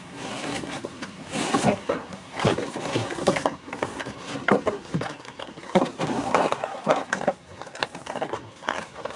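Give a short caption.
Cardboard box and foam packing scraping, rustling and knocking irregularly as a boxed battery charger is worked loose and lifted out by hand, over a faint steady low hum.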